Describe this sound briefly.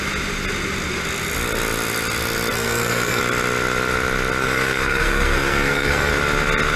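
Motorcycle engine heard from the rider's own bike as it rides along.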